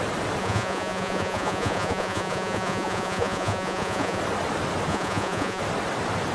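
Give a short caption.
Waterfall pouring steadily, a constant even rush of falling water.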